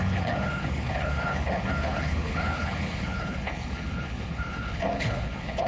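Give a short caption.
Heavy diesel engines of dump trucks and a SHANTUI bulldozer running steadily.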